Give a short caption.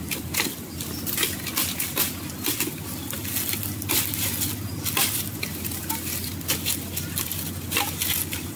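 Dry palm fronds and twigs crackling and popping as they burn in a small fire pit, with sharp irregular snaps throughout.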